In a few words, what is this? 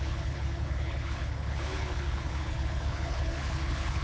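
diesel engine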